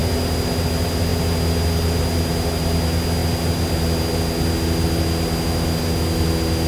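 Cessna 172SP's four-cylinder Lycoming IO-360 engine and propeller droning steadily, heard from inside the cabin. A thin, steady high-pitched whine sits above the drone.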